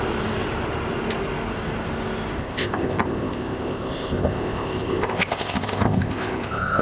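Hitachi wheel loader's diesel engine running under load as its forks shove a pickup truck against a school bus, with occasional sharp metal knocks. A reversing alarm starts beeping near the end.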